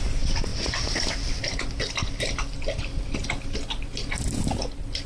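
Guinea pig chewing close to the microphone: small, irregular clicks and crunches from its mouth.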